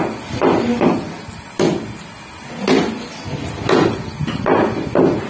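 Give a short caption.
Meat cleaver chopping goat meat and bone on a wooden chopping block.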